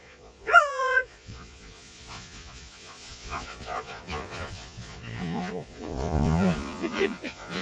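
Dogs playing: two short rising yelps right at the start, then low growls as they wrestle in the grass in the last few seconds.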